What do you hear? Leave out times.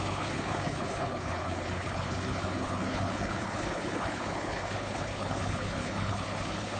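Komatsu D53P bulldozer's diesel engine working hard under load.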